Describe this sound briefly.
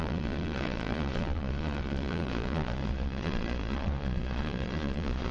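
Long freight train's flatcars rolling steadily past: a continuous rumble of steel wheels on the rails with a low hum and scattered clicks as the wheels cross the rail joints.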